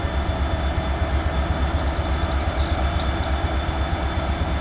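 CSX diesel locomotive approaching at the head of a double-stack freight train: a steady low engine rumble with a throbbing bass and the train's running noise.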